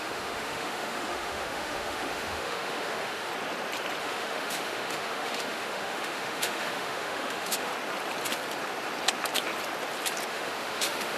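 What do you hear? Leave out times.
Mountain river rushing steadily over a shallow rocky riffle.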